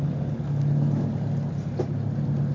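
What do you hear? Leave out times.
Fishing boat's engine running steadily at low trolling speed, a continuous low hum, with a couple of faint clicks over it.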